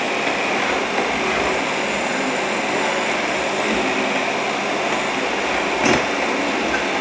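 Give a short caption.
Shark robot vacuum running steadily.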